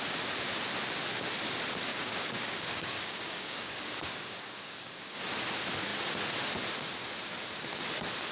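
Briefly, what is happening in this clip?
Heavy rain falling on hard bare ground.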